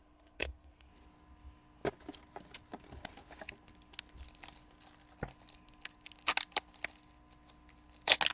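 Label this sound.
card wrapper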